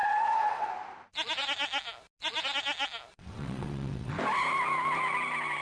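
A goat bleating three times, each call wavering and trembling, followed by a car engine revving up and a long tyre squeal.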